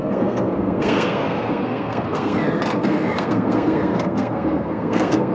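Crowd noise, starting suddenly, with many sharp clicks of camera shutters scattered irregularly through it.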